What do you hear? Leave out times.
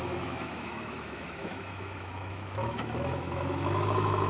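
JCB 3DX backhoe loader's diesel engine running and revving up and down as the machine works.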